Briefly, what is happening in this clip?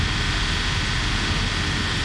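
Steady road traffic noise: cars passing on the road, a low rumble with no bangs.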